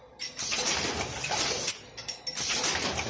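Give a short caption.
Metal stamping presses running.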